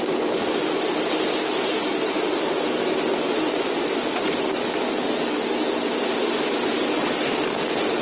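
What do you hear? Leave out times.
Steady drone of a shuttle bus's engine and tyres on a wet road, heard from inside the cabin, with a few brief knocks.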